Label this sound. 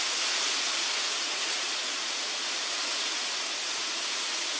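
ambient noise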